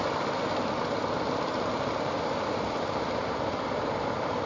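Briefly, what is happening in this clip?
Boat engine running steadily at an even pitch.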